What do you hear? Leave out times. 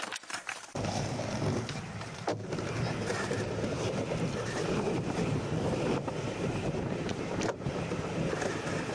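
Skateboard wheels rolling over the ground, a loud steady rumble, with a few sharp clacks now and then.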